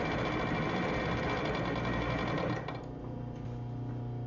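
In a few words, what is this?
sewing machine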